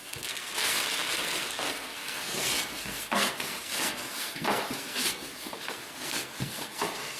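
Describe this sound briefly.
A wooden pole tamping loose sawdust down into a steel sawdust-stove canister, packing the fuel tight around the central pipe.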